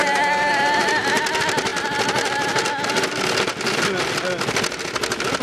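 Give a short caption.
Shopping cart wheels rattling in a fast, continuous clatter as the cart is pushed at speed over brick pavers.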